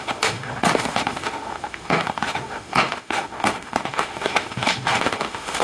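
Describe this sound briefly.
Cardboard and plastic packaging of a portable hard drive opened and handled by hand: rustling, crinkling and scraping with many sharp clicks and snaps.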